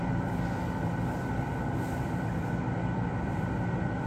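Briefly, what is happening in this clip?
Steady mechanical hum and rumble with a few constant tones, like building machinery running, with faint soft rustles now and then.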